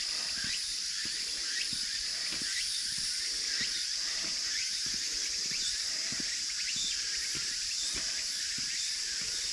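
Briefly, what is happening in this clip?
A steady high-pitched drone of insects.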